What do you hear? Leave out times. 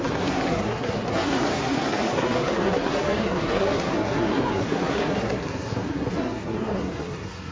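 Diesel locomotives of a CN freight train running under power as they pull slowly past, a loud, steady engine rumble mixed with wind buffeting the microphone.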